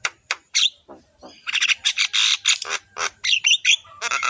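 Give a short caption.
Javan myna (white-vented myna) singing: a long, varied run of harsh squawks, sharp clicks and whistled notes.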